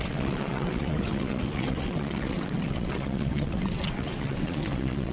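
Wind buffeting the microphone in a steady low rumble, with small waves lapping and splashing against the rocky shoreline in short faint ticks.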